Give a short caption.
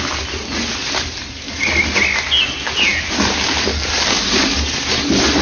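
Black plastic bag and bubble wrap crinkling and rustling as a parcel is unwrapped by hand, with many irregular crackles.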